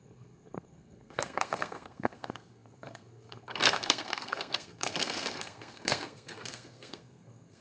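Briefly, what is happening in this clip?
Packaging crinkling and rustling in about six irregular bursts: a paper shipping bag and the plastic wrapper of a diaper pack being handled and opened.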